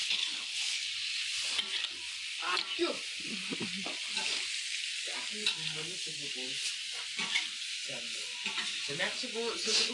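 Pieces of cow skin and chili sizzling in a steel wok while a metal spatula stirs and scrapes them, with frequent clinks of the spatula against the pan.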